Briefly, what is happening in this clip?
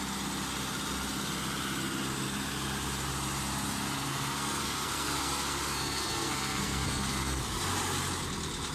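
Engine of a small self-propelled corn harvester running steadily as the machine drives.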